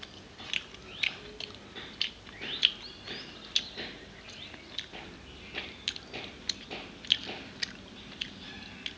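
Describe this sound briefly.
A person chewing mouthfuls of rice and fried fish, with many irregular wet mouth clicks and smacks.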